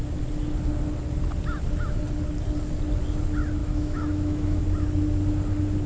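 A low rumble with a steady hum, and a few faint, short bird calls, some in pairs, about one and a half, three and a half and four and a half seconds in.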